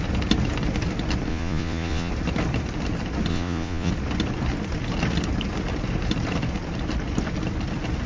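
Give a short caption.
Steady rain on a window pane: a low, even rush with many separate drops ticking sharply on the glass.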